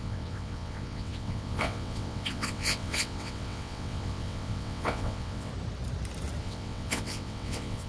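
Wood fire burning in a metal fire pit, crackling with scattered sharp pops. The loudest pop comes a little over one and a half seconds in, then a quick cluster follows.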